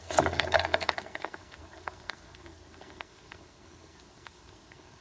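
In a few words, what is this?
turntable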